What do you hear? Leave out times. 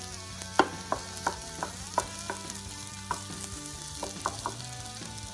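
Diced chicken breast, rice and onion sizzling steadily in a nonstick frying pan while being stirred and scraped with a wooden spatula.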